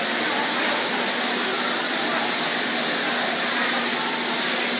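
Chris Burden's Metropolis II kinetic sculpture running: a steady whirring rush of many miniature cars speeding around its plastic roadways, with a constant low hum, under the chatter of a gallery crowd.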